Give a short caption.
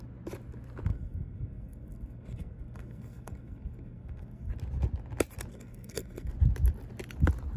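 Packaging of a small cardboard product box being handled and opened: tearing and crinkling, with scattered taps and knocks of the box against fingers and surface.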